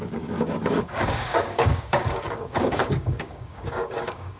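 Hands handling and fitting a plastic water tank and hose fittings into a pickup truck's moulded plastic in-bed trunk: scattered knocks and clicks, with a short scraping rub a little over a second in and the sharpest knocks about two seconds in.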